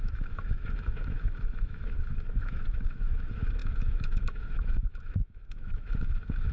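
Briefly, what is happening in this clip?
Mountain bike ridden fast along a dirt singletrack, heard from a chest-mounted camera: heavy wind buffeting on the microphone over the rumble and rattle of the bike over the bumpy path, with a steady high hum.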